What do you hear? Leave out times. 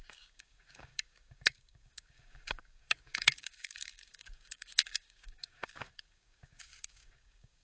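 Metal climbing hardware clinking and jangling, carabiners and quickdraws on a harness, amid sharp knocks and short crunching scrapes as ice axes and boots bite into hard snow and ice.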